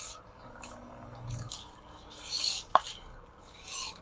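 Close-up eating noises from people eating rice and fish with their fingers: short smacking and sucking sounds at the mouth, a brief low hum partway through, and one sharp click about three seconds in.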